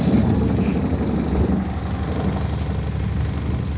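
Longtail boat engine running steadily with the boat under way, a constant low drone.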